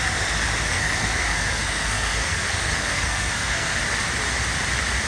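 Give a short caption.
Steady splashing of a nearby fountain.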